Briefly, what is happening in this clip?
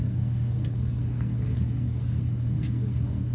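Steady low hum, with a few faint ticks scattered through it.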